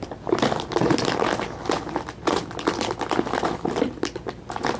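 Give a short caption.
Plastic candy wrapper crinkling and crackling as it is handled and pulled open.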